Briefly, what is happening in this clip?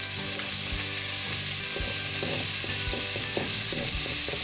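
Diced onion sizzling in hot butter and sunflower oil in a pot as it is scraped in off a plastic cutting board, with a steady high hiss and irregular knocks and scrapes of the spatula.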